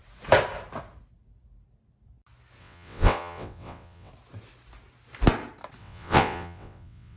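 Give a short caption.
Folded-paper ddakji tiles slapped down hard onto a floor mat.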